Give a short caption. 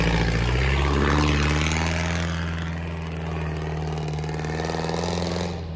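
An off-road 4x4's engine revving hard under load as it drives through a deep muddy water hole.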